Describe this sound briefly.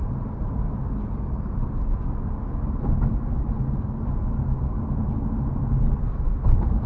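Car driving, heard from inside the cabin: a steady low rumble of road and engine noise, with a few short thumps.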